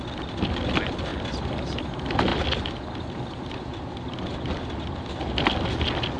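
Car driving on a dirt and gravel road, heard from inside the cabin: a steady low rumble of tyres on gravel, with several sharp knocks of stones or bumps against the car.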